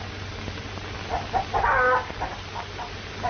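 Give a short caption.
Chickens clucking in a barnyard.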